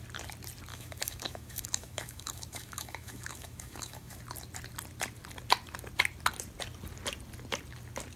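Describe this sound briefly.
A dog licking and smacking peanut butter off a metal spoon: a steady run of quick, faint wet clicks and smacks, with a few louder ones.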